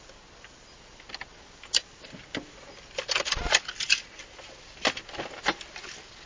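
Scattered clicks and short rattles inside a parked car's cabin, with a dense cluster about three to four seconds in and a few more near the end, over near silence.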